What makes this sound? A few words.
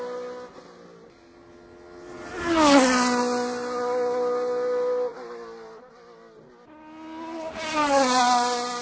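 race car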